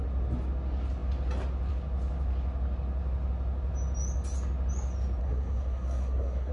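Pickup truck engine idling with a steady low hum, with a few short high squeaks about three and a half to four and a half seconds in.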